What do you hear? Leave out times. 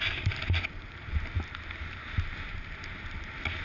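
Snowboard sliding through deep powder snow: a steady hiss of the board through the snow, mixed with low thumps and sharp clicks.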